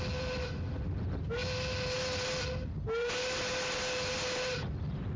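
A loud whistle blows three long blasts at one steady pitch, each sliding up briefly before it holds; the first is already sounding at the start. A steady low rumble runs underneath.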